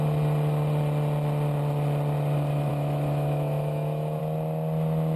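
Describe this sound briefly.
Suzuki GSX-R sport bike's inline-four engine pulling in third gear at mid revs, with wind noise.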